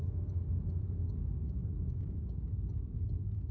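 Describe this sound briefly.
Car driving on a wet road, heard from inside the cabin: a steady low rumble of engine and tyres, with faint gliding engine tones as the speed changes and a few sharp ticks.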